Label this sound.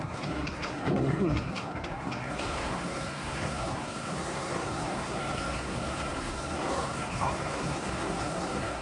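hose water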